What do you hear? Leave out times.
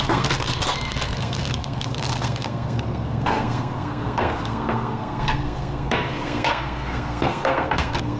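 A disposable plastic piping bag crinkling and crackling as gloved hands handle it and lift it from its steel holder.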